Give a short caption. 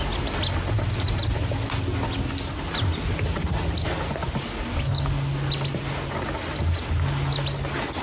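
A brood of ducklings feeding from a metal basin: scattered short high peeps along with ticks of bills pecking at grain on the metal.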